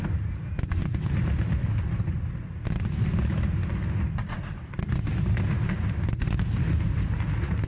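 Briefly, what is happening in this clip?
Fireworks display: a continuous barrage of launches, bangs and crackle, growing louder in steps.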